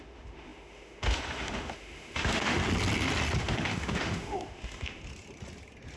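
Mountain bike tyres rolling and scrubbing over rock and dirt trail, with a few knocks from the bike over the bumps. The noise comes in briefly about half a second in, then louder about two seconds in for some two seconds before fading.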